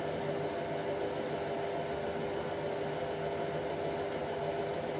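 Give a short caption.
Two front-loading washer dryers running their cycle with a steady mechanical hum and several steady tones.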